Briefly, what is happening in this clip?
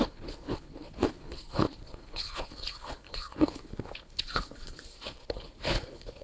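Close-up crunching of a block of soft shaved ice being bitten and chewed: a dense, continuous run of crackly crunches from the teeth breaking the packed ice.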